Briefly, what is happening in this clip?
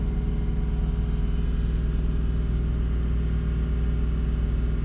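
2002 Subaru Outback's flat-six engine idling steadily while it is held at operating temperature to bleed the cooling system after a coolant refill.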